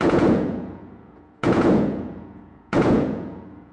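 AK-47 rifle firing on full auto: three short bursts about a second and a half apart, each ringing off the walls of an indoor range.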